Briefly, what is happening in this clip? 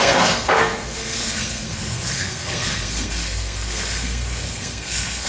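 Metal baking tray being handled and greased.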